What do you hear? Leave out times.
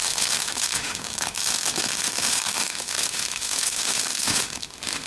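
Thin clear plastic wrapper crinkling and crackling as hands peel it open around a coconut-covered sponge cake, in irregular stretches with short pauses.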